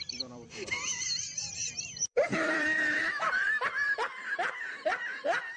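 A high, wavering squeaky sound, then after a sudden break about one and a half seconds in, a run of evenly spaced laughing 'ha' bursts, about two to three a second.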